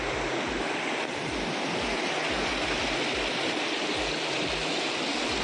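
Rapids of a rocky river rushing over boulders: a steady, even rush of water.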